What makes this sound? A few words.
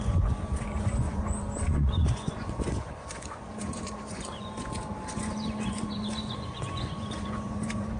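footsteps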